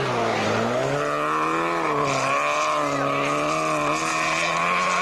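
Rally car engine running at high revs, its pitch dipping about half a second in, then climbing and wavering up and down.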